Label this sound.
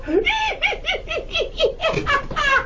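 chicken clucking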